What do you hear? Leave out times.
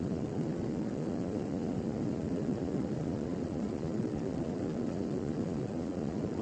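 A steady, even rushing noise of the open outdoors, with no distinct events.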